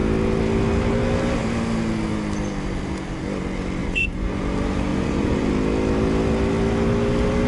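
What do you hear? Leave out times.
KTM RC 200's single-cylinder engine running under way, heard from the rider's seat. Its pitch climbs steadily as the bike accelerates and drops back several times, sharply at gear changes and more slowly as it eases off.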